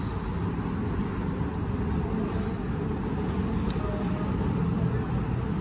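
A steady low rumble of background noise with no ball strikes in it.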